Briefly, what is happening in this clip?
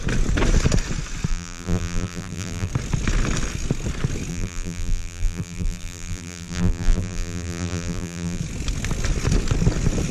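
Mountain bike riding fast down a dirt forest trail: a continuous rumble of wind on the microphone and tyres on dirt, with frequent clatter and knocks as the bike runs over roots and bumps.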